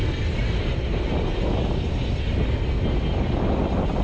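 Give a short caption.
Wind rushing over the microphone and tyres rolling as a gravel bike rides along a forest path.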